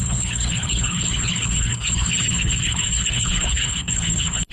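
Steady outdoor ambience of an insect chorus, a fast-pulsing trill with a thin high whine above it, over a low steady hum. A couple of short chirps sound around the middle. The sound cuts out abruptly for an instant near the end.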